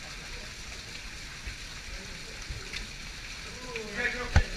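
Steady rush and splash of water as hikers wade through a flooded slot canyon, with a single sharp knock near the end.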